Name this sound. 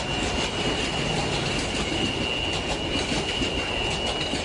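passenger train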